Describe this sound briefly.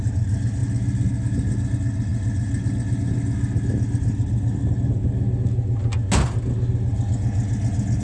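1972 Chevrolet El Camino SS's 454 big-block V8 idling steadily through its exhaust.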